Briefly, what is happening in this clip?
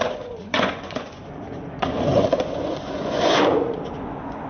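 Skateboard on asphalt.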